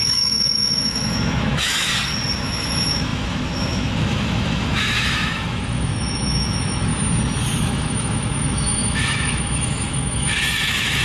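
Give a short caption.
Steel wheels of a train of open freight wagons squealing on the rails as a diesel shunting locomotive hauls them, over the low rumble of the locomotive's diesel engine.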